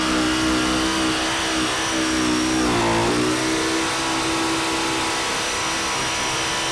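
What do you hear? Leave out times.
Bosch GST 18V-155 BC cordless brushless jigsaw cutting a curve through 3 cm thick pine with an aggressive blade on zero pendulum setting: a steady motor hum over the blade's sawing.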